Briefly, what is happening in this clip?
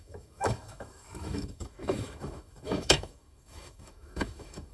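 Plastic bulb holder of a Peugeot 307 rear light unit being unclipped by its two tabs and pulled out: a run of sharp plastic clicks, knocks and rattles, in bunches.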